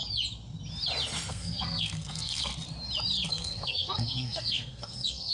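Chicks peeping continuously: many short, high calls, each falling in pitch, overlapping several times a second. Faint knife scrapes and clicks on bread come with them.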